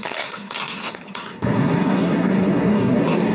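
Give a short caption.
Scattered clicks and knocks of hard plastic and metal being handled, including a one-handed bar clamp being squeezed and adjusted.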